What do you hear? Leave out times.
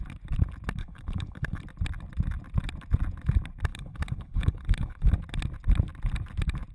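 Rapid, continuous deep thumping from a galloping dog's strides jolting the GoPro strapped to its back, with wind rushing over the microphone.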